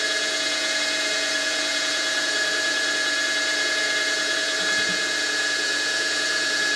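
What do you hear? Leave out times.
Optimum MB4 mill-drill running with a spot drill in its small drill chuck: a steady whine from the motor and spindle drive, with several fixed tones, that starts suddenly.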